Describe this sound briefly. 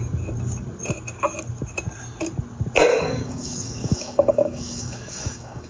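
Small clinks, clicks and knocks of metal ceiling-fan parts being handled during assembly.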